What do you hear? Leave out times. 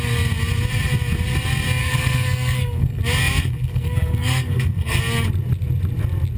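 Folkrace car's engine heard from inside the cabin, revving up and down over and over as it is driven hard, with a heavy low rumble.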